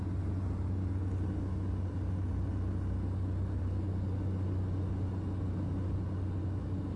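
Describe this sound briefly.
Light plane's piston engine and propeller running steadily, heard from inside the cabin as a loud, even low hum.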